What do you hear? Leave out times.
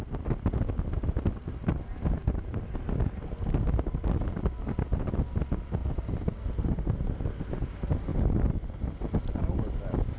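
Wind buffeting the microphone on a moving motorcycle at road speed, a steady low rumble of wind and road noise.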